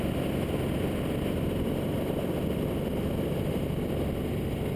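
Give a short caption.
Rotax 503 two-cylinder two-stroke engine of a Quicksilver GT400 ultralight running steadily in flight, with air rushing past.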